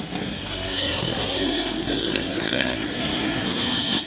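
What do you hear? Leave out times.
Dirt bike engine being ridden hard along a rough trail, revving up and down over and over as the throttle opens and closes.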